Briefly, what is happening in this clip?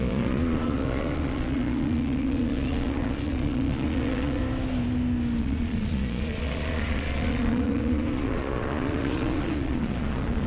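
BMW S1000R's inline-four engine running at speed.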